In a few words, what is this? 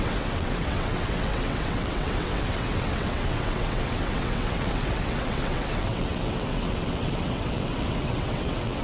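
pink noise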